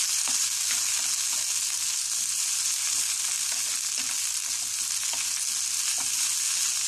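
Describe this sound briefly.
Celery and garlic sizzling in oil in a frying pan, with oyster sauce just added.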